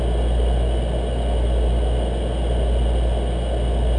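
A steady low hum with a faint hiss above it, unchanging throughout; no distinct clicks from the piston rings stand out.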